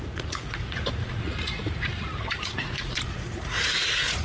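Close-up eating sounds: a series of short wet mouth clicks and smacks while chewing duck meat, then a louder noisy bite into a cooked duck leg near the end.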